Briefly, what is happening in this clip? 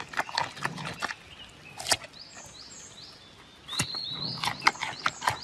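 Giant panda crunching and chewing a raw carrot.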